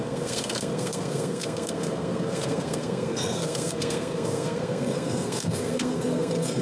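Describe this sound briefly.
Steady hum of automatic car wash machinery heard from inside a car, with scattered light clicks and taps.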